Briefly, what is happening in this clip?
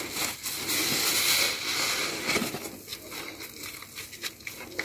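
A brand-new car sponge squeezed and kneaded by hand in thick cleaner lather.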